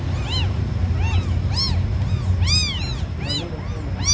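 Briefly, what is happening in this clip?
Newborn kittens mewing.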